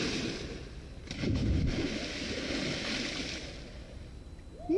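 A person splashing into a river pool off a rope swing, followed by the hiss of spray and churned water for about three seconds. A few low thumps come about one and a half seconds in, and a voice calls out right at the end.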